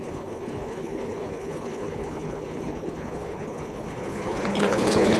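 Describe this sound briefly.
2018 Arctic Cat Mountain Cat M8000 snowmobile's two-stroke twin engine running with the machine up on a stand, its track spinning freely. It runs steadily.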